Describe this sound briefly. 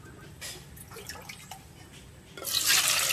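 Eggs tapped and cracked open by hand over a bowl, a few short clicks, with chickens and a rooster calling in the background.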